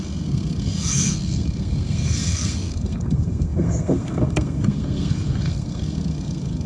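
A hooked flathead being played beside a fishing kayak: a few short splashes at the surface and some clicks and knocks from the tackle and hull over a steady low rumble.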